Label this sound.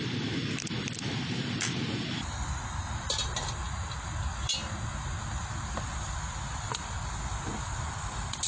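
pouring water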